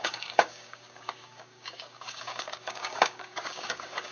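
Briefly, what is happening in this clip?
A cardboard Funko Pop window box being handled and opened: scattered sharp clicks and taps as the box is turned and its flap worked.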